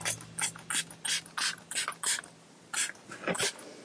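Finger-pump spray bottle of Cadence 1-Minute Mirror Effect spray being pumped repeatedly: quick, faint hissing puffs of mist, about three a second, with a short break after about two and a half seconds.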